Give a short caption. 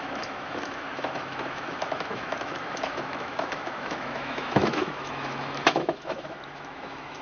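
Water from a leak dripping and trickling around a window frame and sill, a steady wash of water noise with many small drip ticks.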